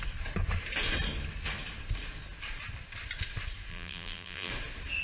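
Metal gear and fittings handled against sheet-metal ventilation ducting: scattered clicks and knocks, the loudest a sharp knock just under half a second in.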